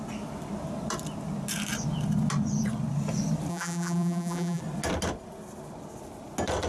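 Eggs being cracked into a glass mixing bowl: scattered light clicks and taps, then a louder cluster of knocks near the end.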